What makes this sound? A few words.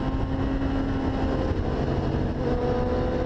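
motorcycle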